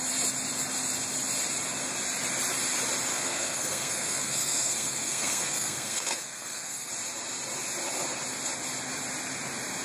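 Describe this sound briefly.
Steel water tower being cut apart with a cutting torch: a steady hiss over a faint low engine hum.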